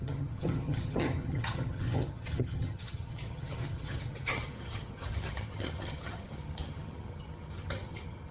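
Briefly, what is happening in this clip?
Kitchen handling noises: a couple of clicks.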